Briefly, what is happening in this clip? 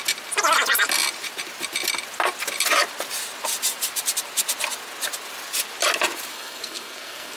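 Molding sand being worked in a wooden flask: scattered knocks from a wooden sand rammer packing the sand.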